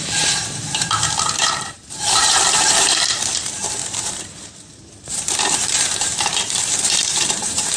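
Freshly popped popcorn tumbling out of a nonstick pan into a bowl: a dry rustling and rattling with light knocks of the pan and stray kernels. It comes loudest in two pours, about two and five seconds in.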